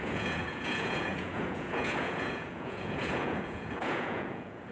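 Steel ferry ramp and linkspan clanking and banging under vehicle traffic: a heavy metallic knock about once a second, the sharpest about four seconds in, over a steady rumble of truck engines.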